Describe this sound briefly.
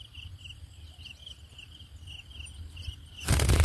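Insects trilling steadily outdoors, a high pulsing trill that goes on without a break, over a low rumble.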